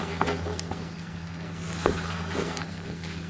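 Wooden spoon stirring a thick liver and vegetable stew in an aluminium pot, with several short knocks and scrapes against the pot, the sharpest about one and a half seconds in, over a steady low hum.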